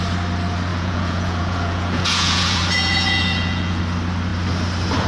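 A steady low engine hum runs throughout. About two seconds in there is a sudden loud hiss, then a brief high squeal, like an air brake releasing.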